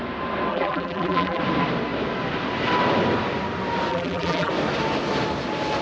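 Jet airliner's engines passing close, a loud steady roar with a whine that slowly drops in pitch.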